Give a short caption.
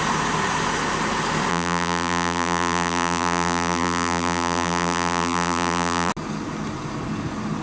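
ScotRail Class 170 Turbostar diesel multiple unit standing with its underfloor diesel engines idling steadily. The sound jumps abruptly in level and tone a few times.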